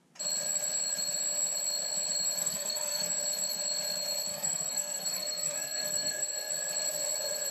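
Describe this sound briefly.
Twin-bell alarm clock going off.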